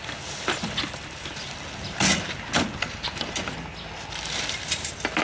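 A wheelbarrow being tipped out and set down on the grass, giving a few sharp knocks and clunks. The loudest comes about two seconds in, with another just after and one more near the end.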